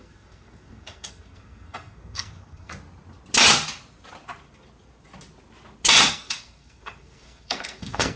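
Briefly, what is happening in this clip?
Pneumatic nail gun firing fasteners into the wooden face frame of a shop cart during glue-up.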